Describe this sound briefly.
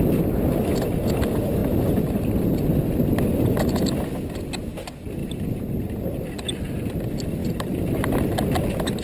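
Mountain bike descending a rough dirt trail at speed: wind buffeting on the camera microphone and the rumble of tyres over the ground, with frequent sharp clicks and knocks from the bike rattling over bumps.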